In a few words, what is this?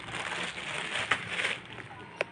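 plastic wrap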